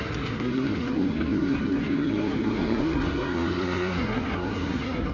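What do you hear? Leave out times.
2003 Honda CR250R's single-cylinder two-stroke engine under way on a dirt road.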